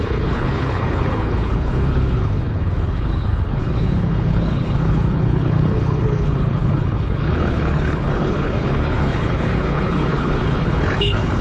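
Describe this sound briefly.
Motorcycle engine running steadily under way.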